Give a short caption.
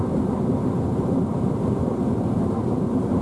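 ČD class 121 electric locomotive running along the track, heard from its cab: a steady rumble of wheels on rail with a constant hum from the locomotive.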